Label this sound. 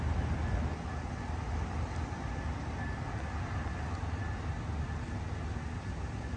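train horn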